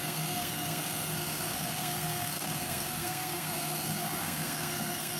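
Electric treadmill running at a steady speed: a constant whirr of the motor and moving belt, with a steady hum.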